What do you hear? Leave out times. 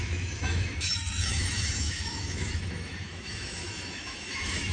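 Freight train of covered hopper cars rolling past, wheels squealing and clacking over the rails.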